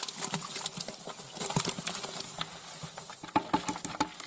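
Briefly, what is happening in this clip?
Bucket of dry, old chicken manure poured into an empty 200-litre steel barrel.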